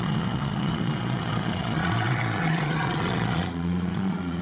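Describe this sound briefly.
Off-road vehicle's engine revving up and down under load in deep mud, heard from inside the cab.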